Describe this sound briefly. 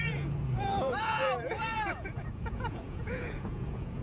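Nissan 350Z's 3.5-litre V6, running a crackle-map tune, revving and accelerating, heard from inside the cabin; its pitch climbs and drops repeatedly with each pull and shift.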